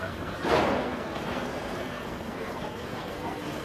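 Outdoor city-square ambience: a steady background of traffic and indistinct voices of passers-by. About a second in, a brief loud rushing burst stands out over it.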